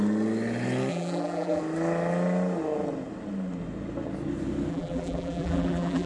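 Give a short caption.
Sports car engines accelerating hard away in several short cuts, the engine notes rising and dropping back again and again as they shift up through the gears.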